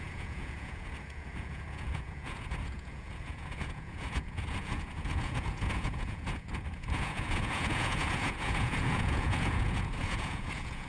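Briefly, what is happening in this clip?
Wind rushing across a moving motor yacht's deck and buffeting the microphone, over the steady low drone of the boat's engine and the wash of a rough sea.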